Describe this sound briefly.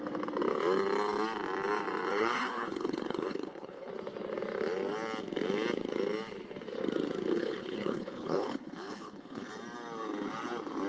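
Several motocross dirt bikes running on a track at once, their engines revving up and falling back again and again, the pitches overlapping.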